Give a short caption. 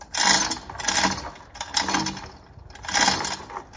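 Hand-operated hoist being hauled to lift a log.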